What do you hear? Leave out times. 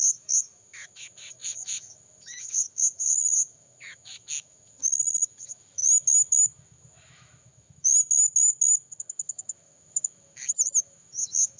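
Male blue-crowned hanging parrot calling busily.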